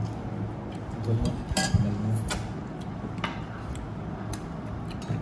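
Crockery and a serving spoon clinking at a dinner table: a few sharp, separate clinks, about a second apart in the middle, over low room noise.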